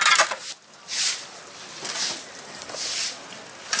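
Shovel scraping through slush and ice on a road, a short crunching stroke about once a second.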